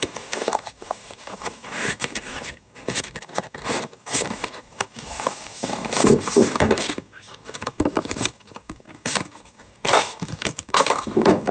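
A cardboard accessory box and its packaging being opened and handled: irregular rustling and clicking, loudest about five and a half and nine and a half seconds in.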